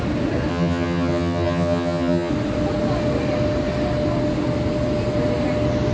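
Mumbai EMU local train running at speed, heard from inside the coach at an open window: a steady loud rumble of wheels on the track with a constant whine over it.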